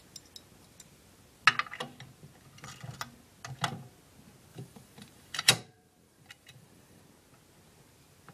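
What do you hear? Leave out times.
Metal clicks and rattles of a triangular railway key being fitted into and turned in the lock cylinder of a Dutch Mat '64 train door control panel.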